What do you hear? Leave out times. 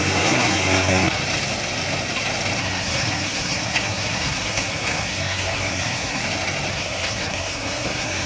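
Kubota combine harvester running under load as it cuts and threshes rice: a steady low engine hum under a dense mechanical clatter and whir.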